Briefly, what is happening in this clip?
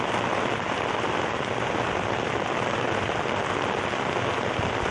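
Steady rain falling, an even hiss of drops on surfaces.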